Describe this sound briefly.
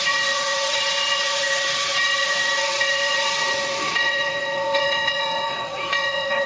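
Steam locomotive (a replica Central Pacific 4-4-0) letting off steam.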